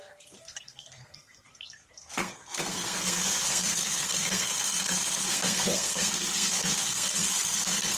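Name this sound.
electric motor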